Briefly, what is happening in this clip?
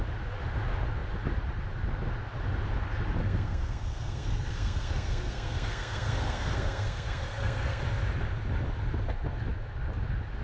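Wind buffeting the microphone of a camera on a racing bicycle at speed, a steady low rumble.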